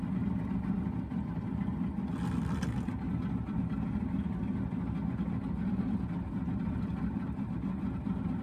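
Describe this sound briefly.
Boston Whaler Outrage's outboard engine running steadily.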